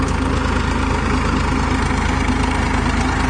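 HMT 3511 tractor's diesel engine running steadily under load as it drives a 7-foot Punni super seeder through rice stubble. It holds its revs without bogging down.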